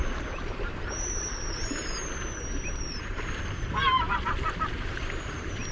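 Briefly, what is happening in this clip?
Gulls calling on and off: short runs of laughing calls and high, falling squeals, over a steady low background rumble.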